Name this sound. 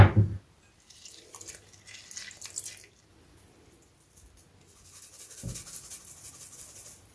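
food preparation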